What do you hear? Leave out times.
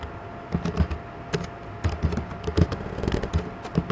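Typing on a computer keyboard: quick runs of keystrokes broken by short pauses, over a faint steady hum.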